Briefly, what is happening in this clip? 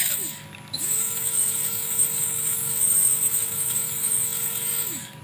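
Surpass 4800 kV brushless motor on a 25A ESC, unloaded, spun up and down by the throttle.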